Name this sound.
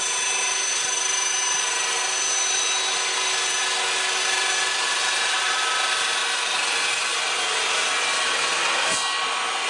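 chop saw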